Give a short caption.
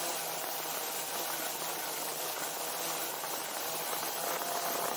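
DJI Inspire 2 drone's rotors running in flight, heard from the camera it carries.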